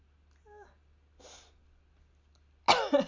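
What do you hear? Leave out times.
A woman sneezing after trying to hold it back: a few quick breaths in as it builds and a brief voiced catch.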